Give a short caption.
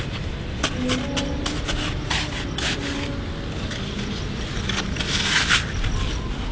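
Plastic toy shovels scraping into and scooping dry, clumpy soil, giving irregular crunchy scrapes of plastic on dirt.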